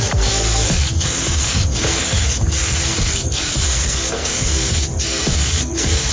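Duratrax aerosol spray-paint can hissing as white paint is sprayed onto a clear RC car body. The spray goes in short passes of under a second each with brief breaks between them, about one a second.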